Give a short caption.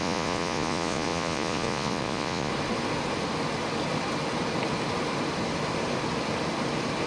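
Car engine idling with the air conditioning running, heard beside the open hood: a steady, even hum and hiss that does not change.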